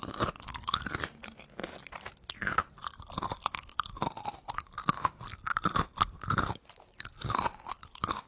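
Close-miked chewing of crunchy pickled-chili okra: a dense run of irregular crisp crunches mixed with wet, juicy mouth sounds, thinning out in the last second.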